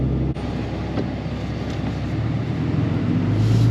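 Pickup truck engine and road noise heard from inside the cab while driving slowly, a steady low hum. It breaks off sharply about half a second in, and the hum swells near the end.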